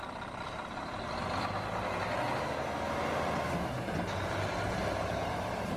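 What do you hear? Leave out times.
Volvo D13 12.8-litre inline-six diesel of a semi truck running steadily.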